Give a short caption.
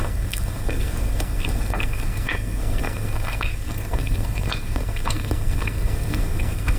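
Close-miked chewing of chewy tteokbokki rice cakes in thick sauce: irregular wet, sticky clicks and smacks, over a steady low hum.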